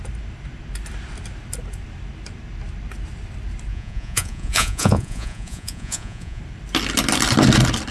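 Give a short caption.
Scattered metallic clicks and clinks of hand wiring work: insulated wires, plastic wire nuts and tools handled at a metal electrical box.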